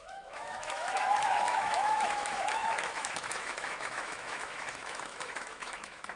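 Audience applauding and cheering: the clapping swells about half a second in, with high whoops over it for a couple of seconds, then slowly thins to scattered claps near the end.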